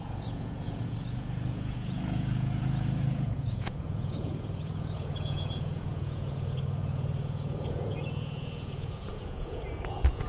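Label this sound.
engine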